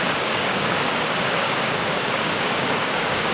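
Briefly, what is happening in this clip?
Tall, narrow waterfall falling down a rock face into a pool: a steady, even rush of water that does not change.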